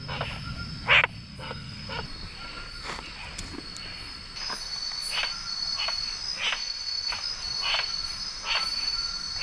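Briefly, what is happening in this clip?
Night-time rainforest chorus.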